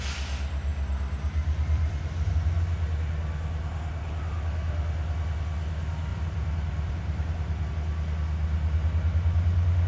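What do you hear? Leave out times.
CFR Class 65 diesel-electric locomotive running with a loud, steady low engine hum.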